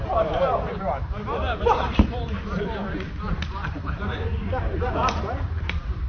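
Players' voices talking and calling, with one sharp thump about two seconds in.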